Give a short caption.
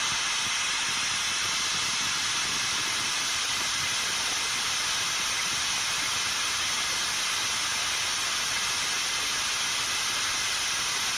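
Pink noise played at high power through a Selenium JBL D220Ti one-inch titanium compression driver, band-limited by a crossover so it comes out as a steady, bright hiss with little low end. It measures about 125 to 127 dB on a meter 40 cm away.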